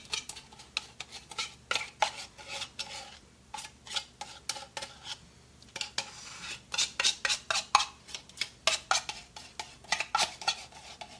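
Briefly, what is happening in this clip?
Light metallic clicks and clinks in irregular runs from a tin can and a stainless-steel pan while thick sweetened condensed milk is emptied from the can into the pan.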